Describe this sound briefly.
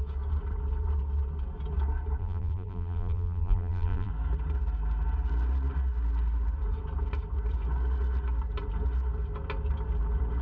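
ATV engine running while riding, under a heavy low rumble, with scattered knocks and rattles throughout.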